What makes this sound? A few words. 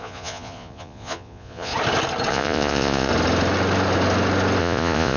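lawnmower engine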